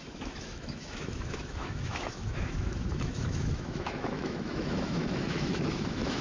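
Dirt bike engine running at low revs while the bike picks its way along rough forest singletrack, getting louder from about one and a half seconds in, with a few sharp knocks and rattles from the bike over the rough trail.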